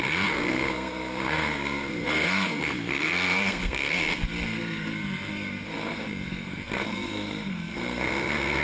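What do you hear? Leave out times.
Dirt bike engine ridden along a rough trail.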